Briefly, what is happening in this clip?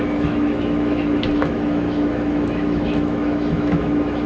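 A spatula scraping batter down the sides of a stainless-steel stand-mixer bowl while the mixer is switched off, making scattered scrapes and small taps over a steady low hum.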